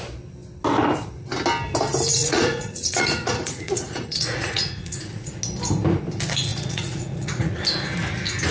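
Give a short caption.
Scattered clicks and crackles from hot oil and a wooden spatula in a stainless steel wok.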